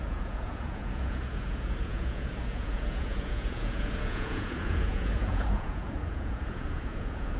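Street traffic: a road vehicle passes, its tyre and engine noise swelling and fading, loudest about four and a half to five and a half seconds in, over a steady low rumble.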